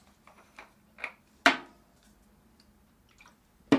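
Cosmetic bottles and cases being handled and set down on a dressing table: a series of light clicks and taps, with two sharper knocks about one and a half seconds in and near the end.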